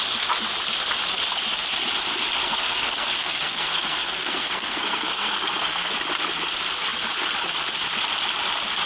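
Steady rush of running water from a natural spring.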